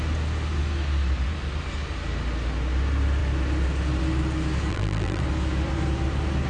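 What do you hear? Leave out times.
DAF truck's diesel engine idling steadily, heard inside the cab.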